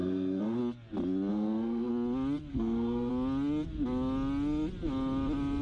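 Pit bike's single-cylinder engine accelerating hard up through the gears. The engine note climbs steadily in each gear and drops briefly at each upshift, four times.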